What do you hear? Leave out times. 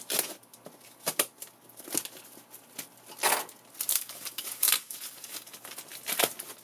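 Plastic-wrapped, taped cardboard parcel being opened by hand.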